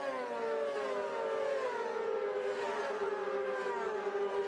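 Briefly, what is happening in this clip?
Supersport racing motorcycles passing at speed one after another, each engine note falling in pitch as it goes by, about a dozen in turn over a steady engine drone.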